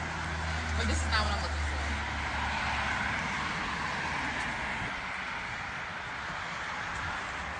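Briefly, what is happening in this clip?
Road traffic.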